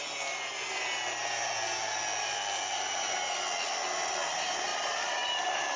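Large toy Gordon engine running with a steady whirring hiss that holds at one level throughout.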